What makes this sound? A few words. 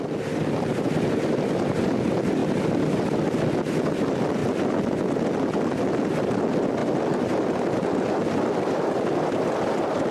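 outboard motor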